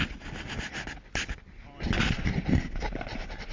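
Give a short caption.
Handling noise from a handheld camera rubbing and knocking against the cabin lining of a small boat as it is moved about, with indistinct talk mixed in.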